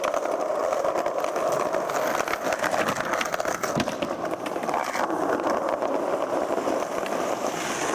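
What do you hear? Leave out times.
Skateboard wheels rolling over plaza paving stones, a steady rolling noise.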